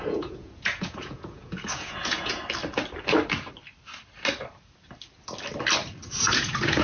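Water splashing and dripping in short, irregular bursts with scattered clicks, quieter for a moment near the middle, during teeth-brushing with salt.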